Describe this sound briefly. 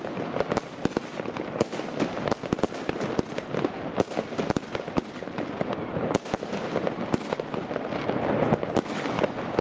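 Category II consumer fireworks bursting overhead.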